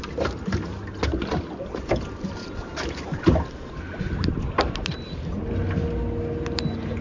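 Small fiberglass skiff on the water: low rumble with wind and scattered knocks and taps against the hull. About six seconds in, a steady whine starts as the bow-mounted Minn Kota electric trolling motor runs. Near the end comes a fast, even run of clicks.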